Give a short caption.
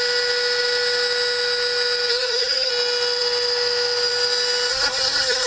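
CNC spindle milling 5 mm aluminium sheet: a steady high-pitched whine at constant speed with the hiss of the cutter in the metal, unchanging throughout.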